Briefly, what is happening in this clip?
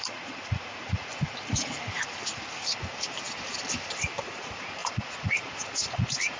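Paper being handled on a tabletop: light rustles, scrapes and scattered small taps as sheets of junk mail are picked up and moved.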